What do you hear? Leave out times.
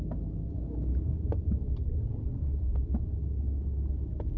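Steady low rumble with scattered faint clicks and knocks.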